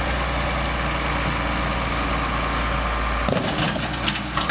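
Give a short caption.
Tractor engines running across a few short back-to-back clips: first a steady engine drone.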